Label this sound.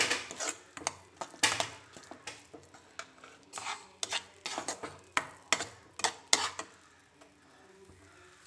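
spatula stirring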